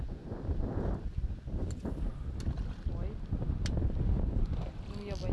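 Wind buffeting the microphone, an uneven low rumble, with a few faint sharp clicks.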